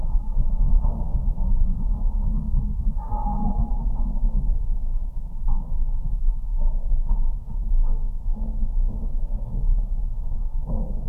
Daugavpils, Latvia, pedestrians bridge
new LOM geophone on pedestrians bridge over railway lines